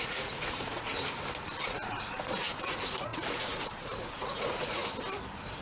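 Rustling and flapping of new headliner material as it is handled and pushed up into a car roof, with a few sharp knocks and taps, the loudest about three seconds in.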